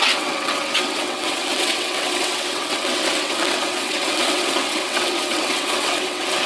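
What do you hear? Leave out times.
Homemade dust collector's blower motor running steadily with a whine and hiss of rushing air, its corrugated hose sucking up wood shavings and dust from a concrete floor. Scattered sharp clicks and rattles come as bits are drawn up the hose.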